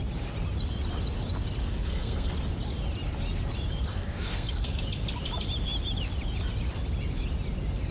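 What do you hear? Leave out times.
Wild birds chirping.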